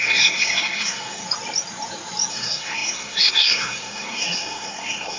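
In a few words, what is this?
birds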